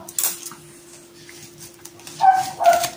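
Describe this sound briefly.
A dog whimpering.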